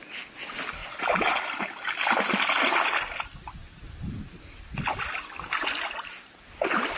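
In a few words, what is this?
fish splashing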